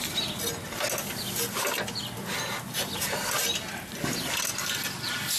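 The blade and crankshaft of an old Snapper rotary mower being turned slowly by hand, with a series of irregular mechanical clicks and ratcheting from the engine as it turns. This is a check on a crankshaft that is suspected to be bent.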